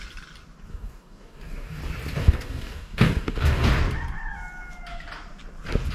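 Chickens calling, with a drawn-out falling call about four seconds in, amid some knocks and rustling.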